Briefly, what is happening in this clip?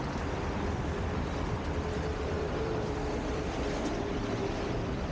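Steady road-traffic noise with a low rumble, heard while riding along a busy road.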